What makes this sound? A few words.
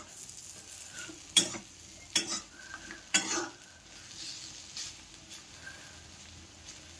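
stir-frying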